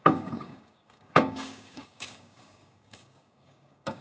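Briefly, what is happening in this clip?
Three sharp metallic knocks.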